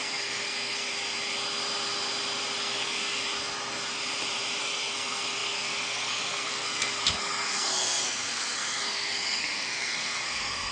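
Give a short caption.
Motor of a SeamerDownNow! carpet seam weight running with a steady whir, blowing air to cool the freshly heat-set seam tape.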